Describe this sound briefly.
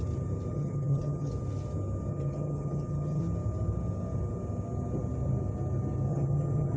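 Z 20500-class double-deck electric commuter train standing at the platform with its onboard equipment running: a steady low hum under a constant high whine.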